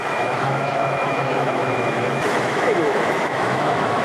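Busy airport terminal hall: a babble of voices and general hall noise, with a thin steady high tone that stops about two and a half seconds in.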